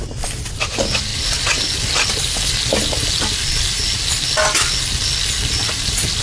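Food sizzling as it fries in a pan on a cooking stove, with a few sharp clicks of a utensil stirring against the pan.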